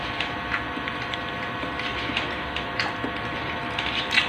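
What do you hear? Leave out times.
A white plastic spoon scraping and tapping in a paper soup bowl, with small scattered clicks, over a steady electrical hum.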